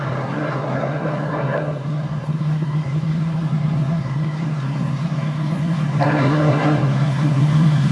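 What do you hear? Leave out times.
A diesel freight locomotive's multi-note air horn sounding as the train approaches a grade crossing.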